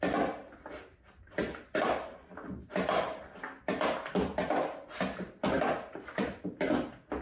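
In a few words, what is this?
salad tossing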